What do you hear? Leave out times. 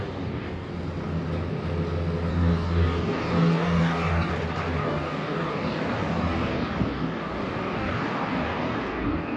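Motor vehicles on the road, cars and a motorbike.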